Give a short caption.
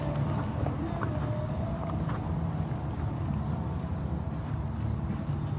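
An insect chorus, crickets trilling in a steady high pulsing band, with a faint low outdoor rumble underneath.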